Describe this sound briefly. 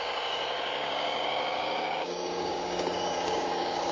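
Whine of a radio-controlled model's small electric motor and gearing running under load, rising and falling in pitch.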